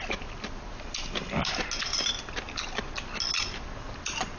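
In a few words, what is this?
person eating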